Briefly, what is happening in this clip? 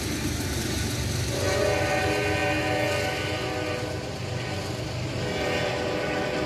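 Diesel freight locomotive horn sounding a series of long blasts.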